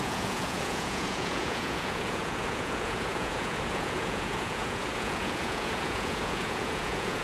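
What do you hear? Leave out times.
A shallow stream running over stones.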